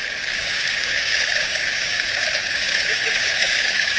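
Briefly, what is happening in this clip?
Small waves lapping and washing over a pebble beach.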